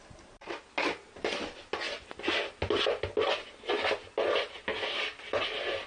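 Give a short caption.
A spoon scraping and knocking in a bowl and in baking tins as sticky bread dough is scooped and spooned into the tins.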